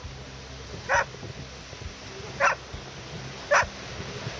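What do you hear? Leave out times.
Irish setter barking repeatedly.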